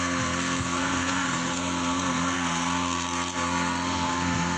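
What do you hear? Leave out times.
Backpack brush cutter engine running steadily as it cuts grass, its pitch wavering slightly with the load.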